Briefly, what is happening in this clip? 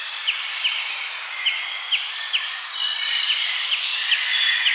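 Songbirds chirping and singing in a busy, overlapping chorus of short high-pitched calls and trills, over a steady background hiss.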